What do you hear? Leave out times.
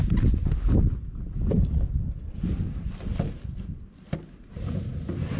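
Plastic snow shovels scraping heavy, wet snow off a concrete slab and tipping it into a plastic jet sled: irregular scrapes and dull thuds of snow landing, with footsteps.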